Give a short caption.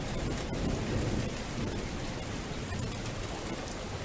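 Steady rain falling.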